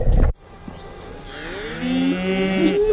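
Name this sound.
cow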